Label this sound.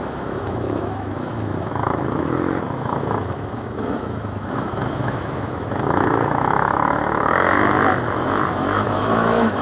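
ATV engine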